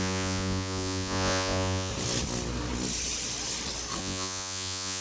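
High-pressure plunger-pump car washer running and spraying: a steady hiss of the water jet over the hum of its electric motor and pump.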